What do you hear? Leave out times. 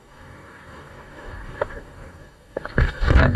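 Mountain bike crash on a dirt trail: tyres rolling over dirt.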